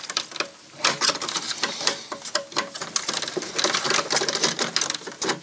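Irregular clicks, taps and small rattles of a screwdriver and fingers working at a CD player's open metal chassis and plastic disc drive while a flat ribbon cable is unplugged and pulled free.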